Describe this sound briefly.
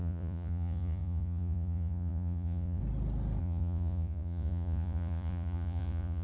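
Cessna Turbo Skylane (T182T) light aircraft's turbocharged six-cylinder piston engine and propeller running at low taxi power, a steady low hum.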